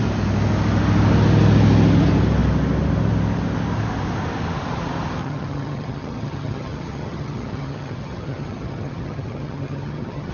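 A car passing close by on the street, its engine and tyre noise growing to its loudest one to two seconds in and then fading away, leaving a steady hum of city traffic.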